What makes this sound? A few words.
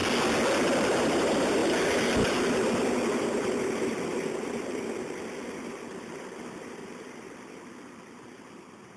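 train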